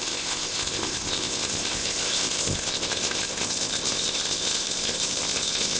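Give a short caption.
Fish frying in oil in a small pan over a camping burner, a steady sizzle that grows louder as the pan heats.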